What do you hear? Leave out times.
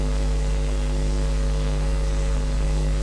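Steady electrical mains hum with a buzz of evenly spaced overtones, unchanging throughout, with nothing else heard.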